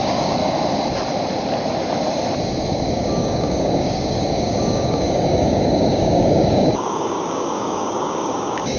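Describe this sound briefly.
Portable gas-canister camp stove burning under a pot, giving a steady hiss.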